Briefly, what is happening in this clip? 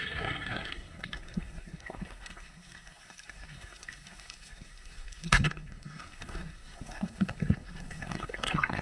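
Underwater sound picked up by a camera on a speargun during a dive: water gurgling and sloshing around the housing over a low rumble, with scattered clicks and knocks.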